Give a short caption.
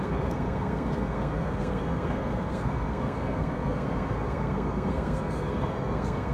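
Steady airliner cabin noise during descent: engines and rushing airflow heard from inside the cabin, deep and even, with a thin steady high whine on top.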